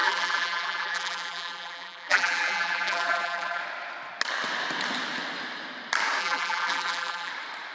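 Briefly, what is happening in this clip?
Paleta cuir rally.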